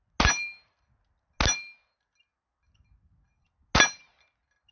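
Three shots from a pistol-caliber carbine, the first just after the start, the next about a second later and the last about two seconds after that. Each shot is followed by a brief metallic ring from the steel target plates.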